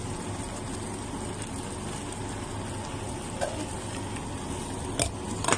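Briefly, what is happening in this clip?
Steady hum and hiss of an induction cooktop heating a stainless saucepan of water.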